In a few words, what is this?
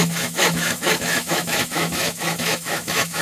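hand saw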